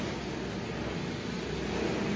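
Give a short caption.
A steady low rumble of background noise with no distinct events.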